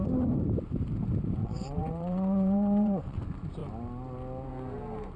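Cattle mooing: a short call right at the start, then three long, drawn-out moos one after another, the loudest about one and a half seconds in.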